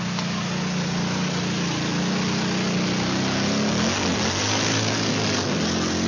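Quad bike (ATV) engine pulling through deep muddy water, with the splash and churn of water and mud. The engine runs steadily, then revs up and down about three and a half seconds in as the quad passes close by.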